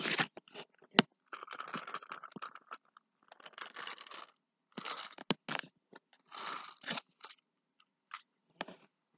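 Paper towels laid out as toy snow crinkling and scraping in irregular bursts, about six times, with a few sharp clicks between them.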